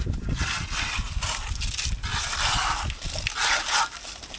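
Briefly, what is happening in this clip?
Hand trowel scraping wet concrete along the edge of a freshly tamped slab, in repeated strokes that come in quick runs in places.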